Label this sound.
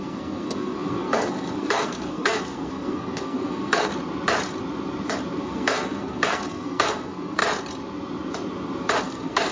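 hammer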